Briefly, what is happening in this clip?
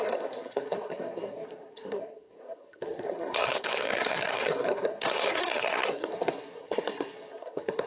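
Paintball marker firing rapid streams of shots in repeated bursts.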